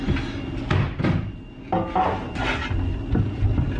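A metal baking pan handled on a kitchen counter and halved raw sweet potatoes set into it: a series of knocks and clatters, about six in all, the loudest about a second in, some with a short metallic ring.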